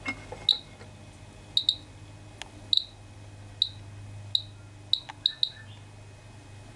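Geiger counter clicking at random intervals, about a dozen short chirpy clicks, as it detects radiation from uranium glass; the slow count rate is a pretty low dose. A steady low hum sits underneath.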